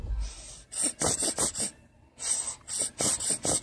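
A plastic condiment squeeze bottle being squeezed, sputtering out air and sauce in quick hissing squirts: a short run about a second in, then a longer run near the end. The bottle is not dispensing smoothly. A low rumble from handling comes at the very start.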